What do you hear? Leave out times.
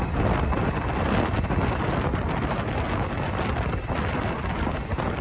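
Steady, heavy wind rushing over the microphone.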